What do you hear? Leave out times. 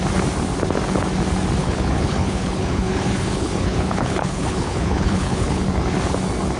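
Motorboat under way, its engine running with a steady drone, wind buffeting the microphone over the sound of water along the hull.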